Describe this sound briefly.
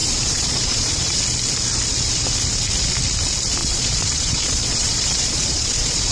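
Steady rush of running water, an even hiss that holds at the same level throughout, with a low steady hum underneath.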